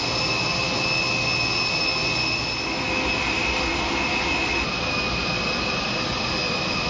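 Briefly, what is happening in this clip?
Jet turbine running steadily: an even rushing noise with a constant high-pitched whine.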